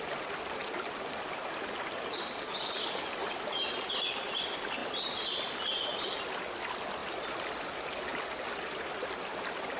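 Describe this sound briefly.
A stream flowing steadily, with songbirds singing short phrases now and then above it.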